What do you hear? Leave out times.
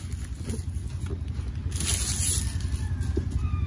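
Packaging on a new laptop box being handled and torn open: crinkling and tearing of the wrap, with small handling knocks.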